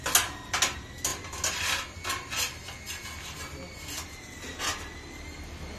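Thin flame-cut steel slivers being pulled and broken off the edges of a soil auger's screw flighting, clinking and scraping against the steel about eight times in the first five seconds. A steady low hum runs underneath.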